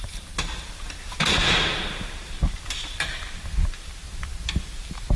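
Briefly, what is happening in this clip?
Handling noise around a stripped car body: irregular knocks and rustling.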